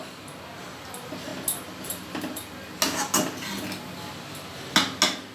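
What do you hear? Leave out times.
Metal spoon stirring chicken curry in a steel kadai, scraping and clinking against the pan at irregular intervals.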